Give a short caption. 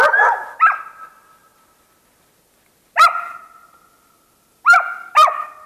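Laika hunting dog barking.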